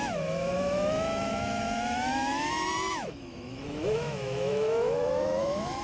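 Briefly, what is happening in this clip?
Armattan Rooster FPV freestyle quadcopter on a 4S battery, its motors and propellers whining through throttle punches. Two quick rises in pitch.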